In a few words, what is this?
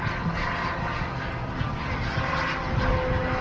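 airplane engine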